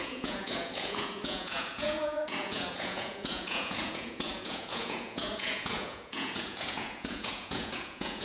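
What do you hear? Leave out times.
Clogging shoe taps striking a wooden floor in fast, continuous strings of beats, the scuff, pop, flap, step rhythm of repeated triple burtons.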